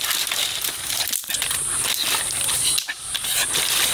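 Dry twigs being snapped and laid between hearth stones to build a fire: a run of sharp cracks and rustles.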